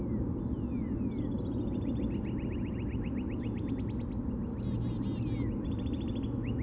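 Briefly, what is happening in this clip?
Northern cardinal singing: three phrases, each made of a few whistles slurring down from high.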